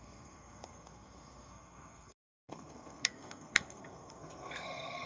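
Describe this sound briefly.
Steady, high-pitched insect chorus, with scattered sharp clicks and knocks.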